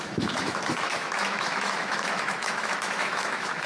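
Audience applauding: many hands clapping together in a dense, steady patter, with a low thump about half a second in.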